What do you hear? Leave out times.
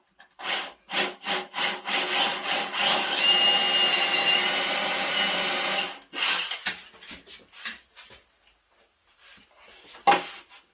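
Cordless drill boring into a wooden board: a few short trigger bursts.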